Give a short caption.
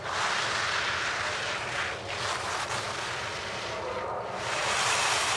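Ski edges carving and scraping on hard-packed race snow.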